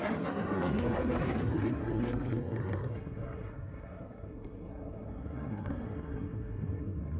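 F-35A Lightning II's single F135 afterburning turbofan engine passing at airshow display speed: a loud jet roar with a sweeping, wavering tone, loudest about a second in, then fading to a steady distant rumble as the jet pulls away.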